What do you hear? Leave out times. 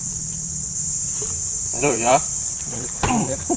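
A steady, high-pitched chorus of insects, shrilling without a break.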